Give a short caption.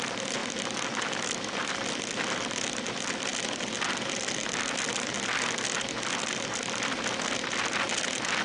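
Wind and road noise picked up by a bicycle's handlebar-mounted camera while riding: a steady rushing hiss crackling with many small irregular ticks from the tyre and bike on the road surface.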